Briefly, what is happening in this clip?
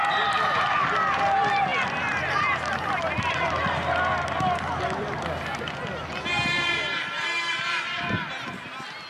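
Players and spectators shouting and calling across an outdoor football pitch during play, with many high-pitched voices overlapping.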